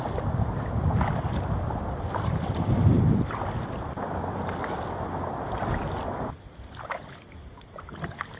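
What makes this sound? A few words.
water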